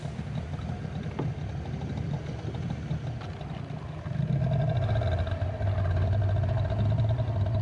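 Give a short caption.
Outboard motor of a wooden river longboat running steadily, with water rushing along the hull.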